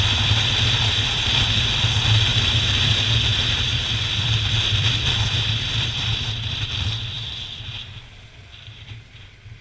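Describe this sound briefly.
Motorcycle engine and wind noise on a bike-mounted camera while riding at road speed, steady for most of the time.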